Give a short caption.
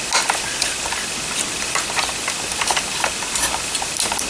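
A few faint clicks and taps of plastic parts being handled as a distributor cap is pressed onto a clear plastic model V8 engine kit.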